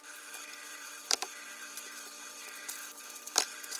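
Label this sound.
screwdriver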